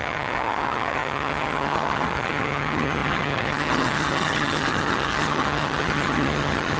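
Road traffic: cars passing on a street, a rushing of tyres and engines that swells and fades twice.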